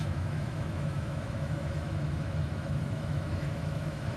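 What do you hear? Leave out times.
Steady low rumble of a gas-fired glory hole burner, with a few sharp metal clinks of the glassblower's hand tools against the punty and bench rails.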